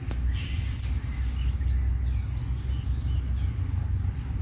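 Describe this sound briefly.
Outdoor ambience of a steady low rumble.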